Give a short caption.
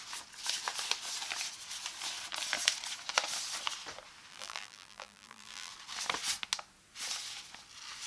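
Frosted PEVA plastic shower curtain liner being handled and crumpled, crinkling and rustling with many small crackles.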